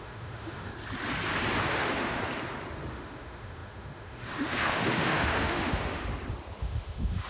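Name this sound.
sea waves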